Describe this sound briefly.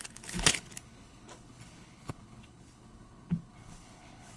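Trading-card box being opened with scattered taps and rustles.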